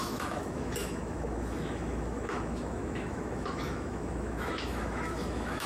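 A few faint, scattered clicks and crinkles of a plastic water bottle being handled, over quiet room tone.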